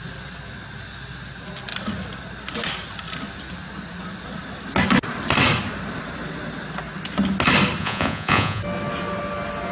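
Masking tape being pulled and trimmed with a snap-off utility knife on glass panes: several short scraping strokes, the loudest two about four and a half to five and a half seconds in and a quick cluster of three near eight seconds.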